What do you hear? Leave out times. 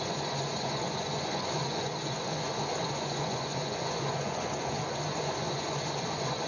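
Metal lathe running steadily with a constant low hum, turning a hydraulic cylinder rod with its eye end spinning in the chuck.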